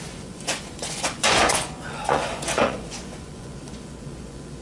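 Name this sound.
hand tools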